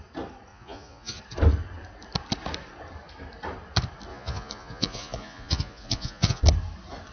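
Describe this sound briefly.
Computer keyboard typing: irregular keystrokes.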